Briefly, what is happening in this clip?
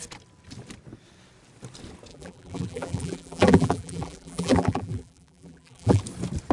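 Handling noise in a plastic fishing kayak as a netted lake trout is worked in the landing net.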